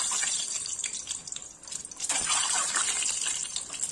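Hot oil sizzling in a kadhai around whole boiled eggs frying. It dips about two seconds in, then swells again as a second egg goes into the oil.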